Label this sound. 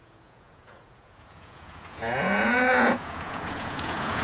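cow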